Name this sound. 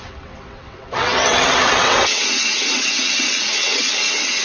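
floor cleaner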